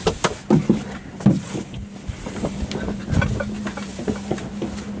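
Thick braided rope being handed in loops over a cockpit winch: soft knocks and rustles of the line against the winch and fibreglass, the loudest about one and a half seconds in. A faint steady hum runs beneath from about two seconds in.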